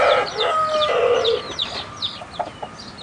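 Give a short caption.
Índio Gigante hens squawking and clucking as they fight.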